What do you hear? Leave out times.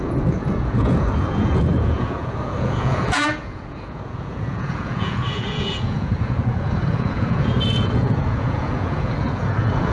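Street traffic heard from a moving vehicle: a steady low rumble of engine and wind noise.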